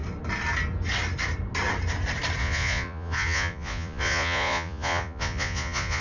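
A steel trowel scraping and smoothing wet concrete around a sump pump basin, stroke after stroke, the strokes coming quicker and shorter near the end. A steady low hum runs underneath.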